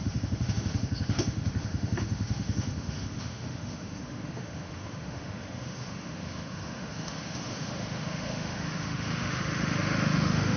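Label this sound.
engine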